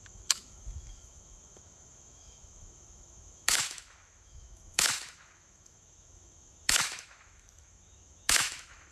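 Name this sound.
rifle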